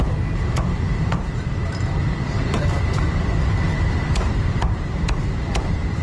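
Meat cleaver chopping meat on a chopping block: sharp strikes about two a second, with a pause of about a second midway, over a steady low background rumble.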